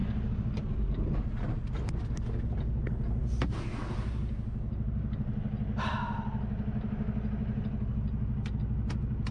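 Semi-truck diesel engine idling steadily, heard from inside the cab. A few clicks and knocks come through it, with a short burst of hiss about three and a half seconds in and a brief higher-pitched sound around five and a half seconds in.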